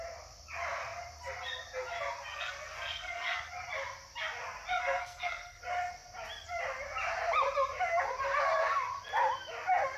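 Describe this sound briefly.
Hunting dogs baying and barking over and over as they follow a paca's scent trail.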